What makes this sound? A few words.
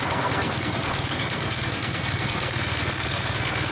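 plate compactor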